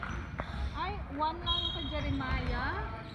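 A basketball bouncing on a sports-hall floor during a game, with repeated low thuds. From about a second in, gliding squeaks and voices call out over it.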